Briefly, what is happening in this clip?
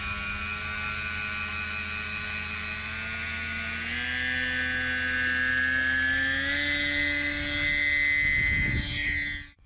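Foam RC seaplane's electric motor and propeller whining, its pitch stepping up in stages with throttle.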